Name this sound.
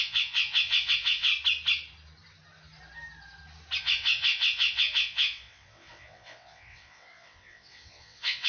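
bulbul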